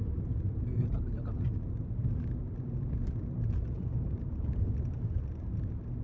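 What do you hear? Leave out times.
Steady low road and engine rumble inside the cabin of a moving Nissan car, with a few faint clicks.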